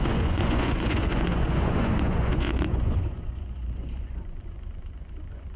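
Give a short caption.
Nissan Patrol's diesel engine pulling hard under load off-road. Its pitch rises and falls several times.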